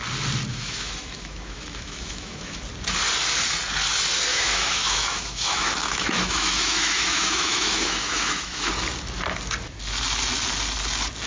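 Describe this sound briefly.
Hands kneading and stretching airy, bubble-filled slime in a plastic tub, a continuous wet squishing with scattered small pops.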